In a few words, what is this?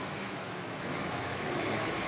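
motor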